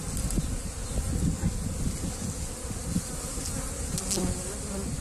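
Honeybees buzzing over an open hive as a wooden frame is pried loose with a metal hive tool and lifted out, with a sharp click near the start and another about four seconds in. A low rumble runs underneath.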